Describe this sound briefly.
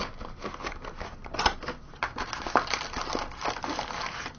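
Trading-card pack's foil wrapper torn open and crinkled.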